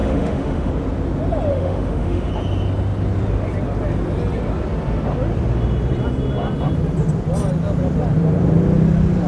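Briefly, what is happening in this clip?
Street traffic: car engines running close by as vehicles pass slowly, with voices in the background.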